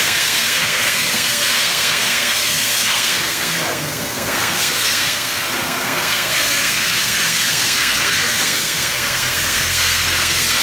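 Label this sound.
electric motor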